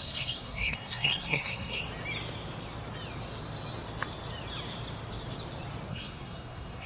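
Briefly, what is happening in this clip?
Outdoor ambience of small birds chirping and singing.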